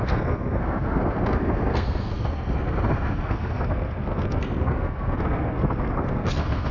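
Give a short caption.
Heavy wind buffeting on a bike-mounted action camera's microphone as the rider moves at race speed, a continuous low rumble with scattered sharp clicks and knocks over it.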